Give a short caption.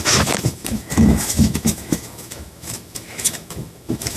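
Irregular rustling, scratching and soft knocks of month-old standard poodle puppies moving and wrestling on blankets in a wire pen, mixed with handling noise. There are a few sharper knocks.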